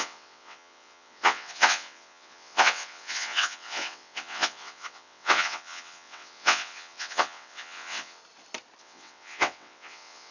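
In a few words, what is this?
wood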